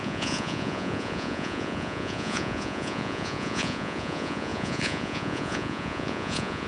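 Upper Deck hockey trading cards being flipped through by hand: about five short, sharp snicks of card stock sliding off the stack, over a steady low room hum.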